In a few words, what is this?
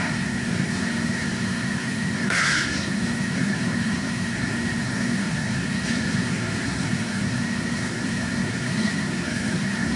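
room tone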